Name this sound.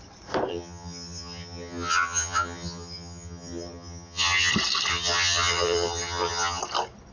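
liquid pouring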